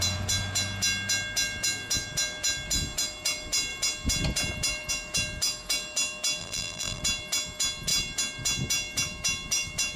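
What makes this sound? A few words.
crossing bell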